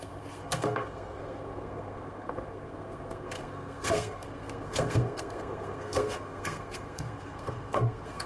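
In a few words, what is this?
chopping and frying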